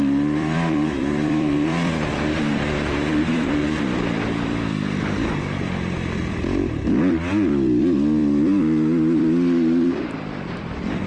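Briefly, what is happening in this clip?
2021 Kawasaki KX250's four-stroke single-cylinder engine under hard riding, its pitch rising and falling again and again as the throttle is opened and closed through the gears.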